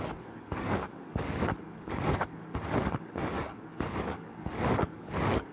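Footsteps at a steady walking pace, about two steps a second.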